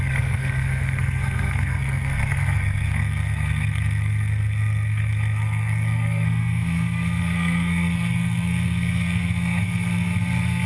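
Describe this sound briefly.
Two-stroke Rotax pusher engine of an Aventura amphibious ultralight running at takeoff power as it leaves the water.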